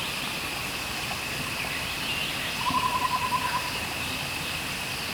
TaoMi Li., 桃米生態村 Puli Township - Early morning
Early morning, Bird calls, Frogs sound, Sound of insects
Zoom H2n MS+XY
Nantou County, Puli Township, 桃米巷11-3號, 30 April 2015, ~06:00